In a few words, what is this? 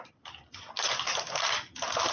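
packaging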